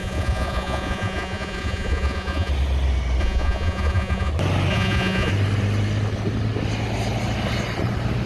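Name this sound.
car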